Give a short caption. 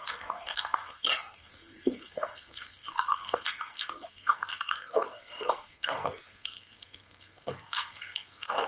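Close-up chewing and biting of barbecue rib tips, with many small irregular wet clicks from the mouth.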